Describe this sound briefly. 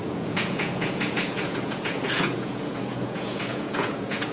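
Chalk tapping and scratching on a chalkboard as someone writes: a run of irregular short clicks.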